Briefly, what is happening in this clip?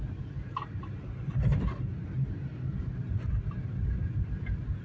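Car cabin noise while driving on an unpaved dirt road: a steady engine and tyre rumble, with a few short knocks from the bumps.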